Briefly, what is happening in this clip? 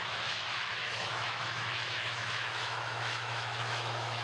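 Pilatus PC-12's single PT6A turboprop engine at take-off power.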